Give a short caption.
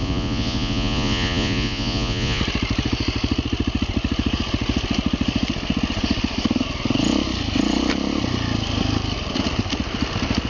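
Enduro dirt bike engine running hard as the bike is ridden over a rough forest trail, heard close up from a camera mounted on the bike. The throttle eases off and picks up again a few times.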